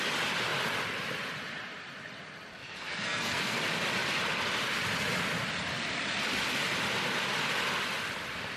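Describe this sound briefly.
Waves washing onto a shore.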